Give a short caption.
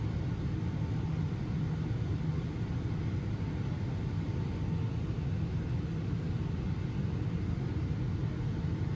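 Steady cabin noise inside a Boeing 757-200 in flight on its descent: a loud, even rumble of engines and airflow over the wing, with a few faint steady tones above it.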